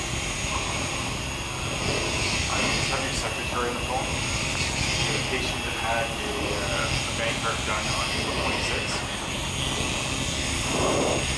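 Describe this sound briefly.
Operating-room background.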